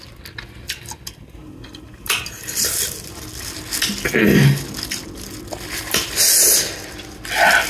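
Disposable plastic gloves crinkling and rustling as hands break up seasoned corn and shrimp in a bowl of seafood-boil sauce, with wet squishing noises. There are scattered short bursts, the loudest about halfway through.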